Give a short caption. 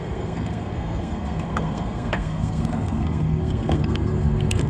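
A low, steady vehicle engine drone runs throughout.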